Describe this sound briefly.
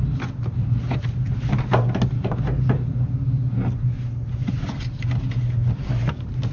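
Rustling, scraping and small clicks of a wiring harness being worked and pushed through a tight gap by a car's hood hinge, with a steady low hum underneath.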